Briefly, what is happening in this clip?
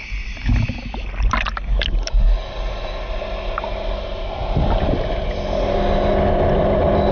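Sea water lapping and splashing against a camera as it is dipped below the surface beside a ship's hull.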